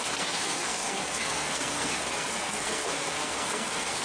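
Steady, even hiss of water.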